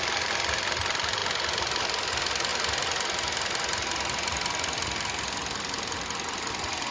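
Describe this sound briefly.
A Kia Rio 1.6-litre four-cylinder petrol engine idling, heard close up under the open hood: a steady running sound with a fast, even ticking.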